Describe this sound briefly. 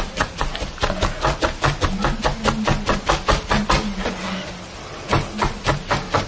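Felting needle jabbed repeatedly into wool roving on a felting pad.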